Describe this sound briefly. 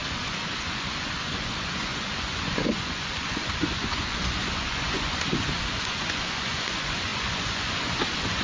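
Steady hiss of rain falling through woodland.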